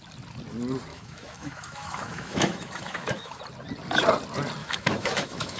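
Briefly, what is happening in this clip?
A hooked jaú catfish thrashing at the water's surface beside a boat, making a series of splashes.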